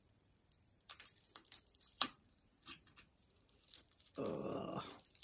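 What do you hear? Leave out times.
Old rim tape being peeled off the inside of a rusty chrome-plated bicycle rim: crackling, tearing noises in fits and starts.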